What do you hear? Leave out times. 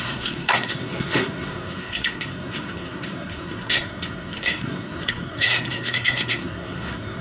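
Bricks being set and shifted by hand against a steel straightedge during stove bricklaying: a scatter of short clicks and scrapes of brick on brick and on metal.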